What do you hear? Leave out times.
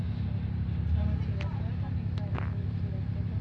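Double-decker bus engine idling with a steady low hum, heard inside the upper deck.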